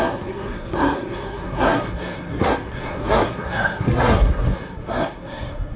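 A person breathing hard and out of breath, about eight heavy panting breaths in a steady rhythm, a little faster than one a second, from exertion on a steep climb.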